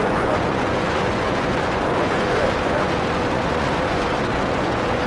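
Zenoah 20cc two-stroke gas engine of an RC biplane running steadily in flight, heard from a camera mounted on the plane, under heavy wind rush, with one steady tone through it.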